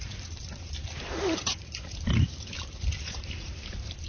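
Dorper sheep calling: a short call a little after a second in, then a brief low call a little after two seconds, the loudest sound.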